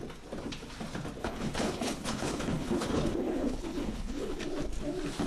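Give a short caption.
Racing pigeons cooing continuously in a small loft, with scattered sharp clicks and knocks among them.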